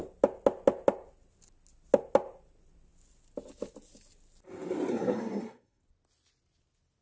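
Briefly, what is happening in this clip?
Small metal parts clinking and knocking on a wooden workbench.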